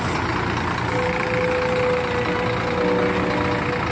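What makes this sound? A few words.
bus engine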